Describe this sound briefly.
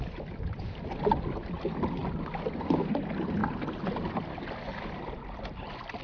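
Wind buffeting the microphone and small waves slapping against a kayak hull, rising and falling unevenly.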